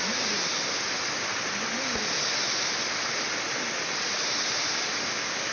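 Rushing water from a jungle stream or falls, a steady, even hiss that does not change.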